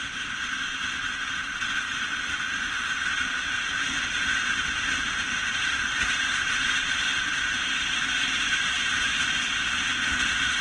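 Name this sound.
vehicle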